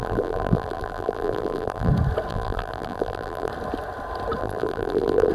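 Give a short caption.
Muffled underwater sound picked up by a waterproof compact camera's built-in microphone: a steady low rumble with a faint even hum and irregular dull thumps from water moving against the camera.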